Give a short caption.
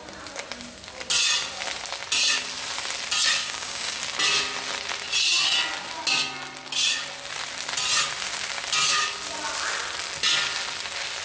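Food being stir-fried in a hot pan.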